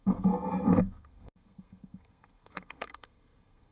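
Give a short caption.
Muffled underwater rumbling and scraping in two bursts.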